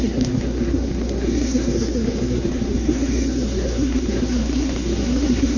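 Farm irrigation pump engine running steadily at constant speed, an even low drone.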